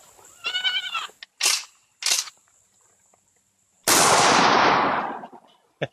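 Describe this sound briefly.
Three blasts from a Mossberg 500 12-gauge pump shotgun.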